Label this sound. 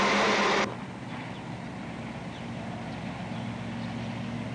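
factory machinery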